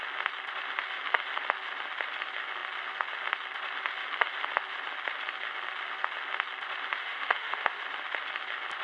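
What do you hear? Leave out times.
Steady, thin hiss peppered with irregular crackles and pops: the surface noise of an aged recording, like a worn record or old film soundtrack.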